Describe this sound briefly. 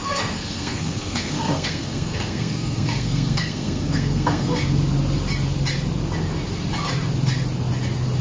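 Utensils clinking and knocking against a pan and dishes, over the steady hiss of food sizzling in the pan.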